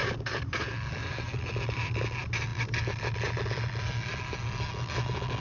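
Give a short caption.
Axial RBX10 Ryft 1/10-scale RC rock bouncer's brushless motor and geared drivetrain whining as it crawls over rock, the pitch wavering up and down with the throttle.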